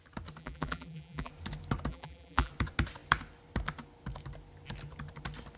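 Fingers typing on a laptop's chiclet keyboard: a quick, irregular run of faint key clicks that starts just after the beginning and cuts off abruptly near the end.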